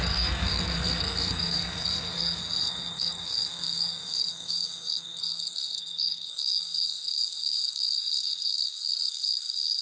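Steady, pulsing chirping of crickets. A deep boom at the very start fades away over the next few seconds.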